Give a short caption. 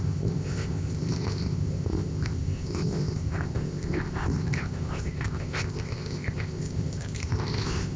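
Domestic cat purring steadily while being stroked.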